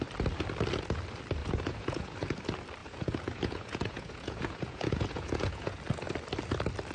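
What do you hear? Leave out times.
Rain falling, with many irregular drops ticking on a nearby surface over a faint steady hiss.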